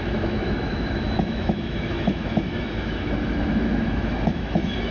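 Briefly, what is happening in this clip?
ÖBB Taurus Rh1216 electric locomotive and its EuroCity coaches passing on the nearest track.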